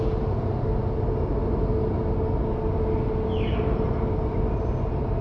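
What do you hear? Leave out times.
Large ro-ro passenger ferry's machinery running as it eases in to its berth: a steady low rumble with a constant droning hum.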